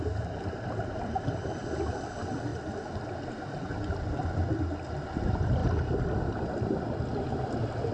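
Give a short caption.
A scuba diver's regulator breathing, heard underwater through the camera housing.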